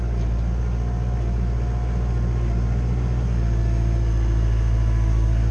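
Kubota L3940 tractor's diesel engine running steadily as the loader works a sand pile.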